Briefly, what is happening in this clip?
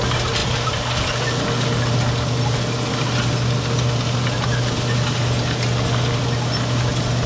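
Tractor engine running steadily while pulling a row-crop planter across the field, heard up close as a constant low hum.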